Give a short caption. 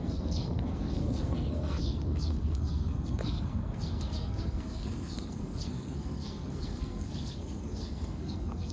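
Small birds chirping again and again in short separate calls, over a steady low rumble on the microphone.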